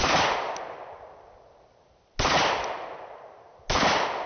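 Four pistol shots from a Gen 4 Glock 19 9mm, spaced unevenly a second and a half to two seconds apart, each with a long echo dying away; the last comes near the end.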